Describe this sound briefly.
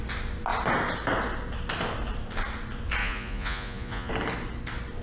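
Table tennis deadspin pendulum serves being played over and over: many sharp clicks of the plastic ball striking the racket and bouncing on the table, in an irregular run.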